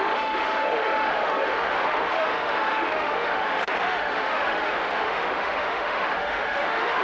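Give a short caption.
CB radio receiver playing a crowded channel: a steady wash of static with several unintelligible voices talking over one another. Steady heterodyne whistles at different pitches come and go.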